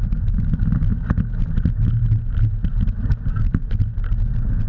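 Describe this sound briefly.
Steady rushing rumble of wind and motion on the microphone while moving fast along a dirt trail behind a running harnessed dog.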